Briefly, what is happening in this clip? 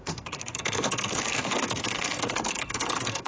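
Rapid typing on a keyboard: quick runs of key clicks broken by several short pauses.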